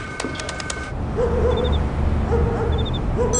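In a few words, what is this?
telephone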